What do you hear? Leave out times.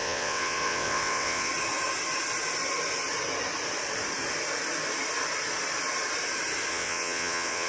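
Handheld hair dryer blowing steadily on a dog's wet fur.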